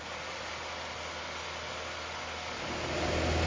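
Snorkel A62JRT articulated boom lift's four-cylinder turbocharged Kubota diesel engine running as the machine drives over rough ground on hydrostatic four-wheel drive. A steady low engine note that grows louder about two and a half seconds in as the machine comes closer.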